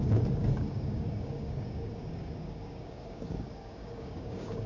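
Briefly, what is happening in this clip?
Vehicle driving, heard from inside the cab.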